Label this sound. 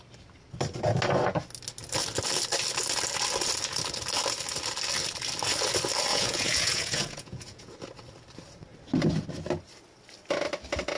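plastic packaging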